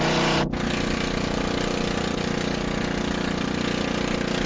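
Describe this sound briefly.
An engine running steadily, heard across several abrupt film splices where the sound drops away and comes back. It fits the pump engine of a fire tender driving the hoses at a burning semi-trailer.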